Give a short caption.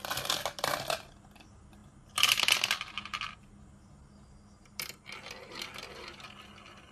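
Glass marbles rolling and clattering through a plastic marble-run toy's tubes and spiral funnels, with many sharp clicks as they drop and knock together and bursts of rattling.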